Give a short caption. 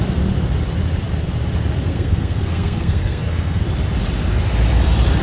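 Street traffic: a steady low rumble of vehicles.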